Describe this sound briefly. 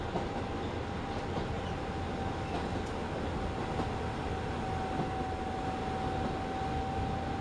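Local train heard from inside the carriage while running: a steady rumble of wheels on rails with a continuous whine.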